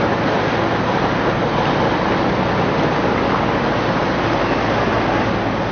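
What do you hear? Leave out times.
Boat moving along a canal: a steady rush of water and wind noise with a low engine hum underneath.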